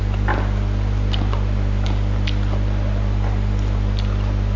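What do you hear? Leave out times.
Eating sounds: scattered soft clicks and smacks of chewing, with fingers picking at rice and papaya salad, over a steady low hum.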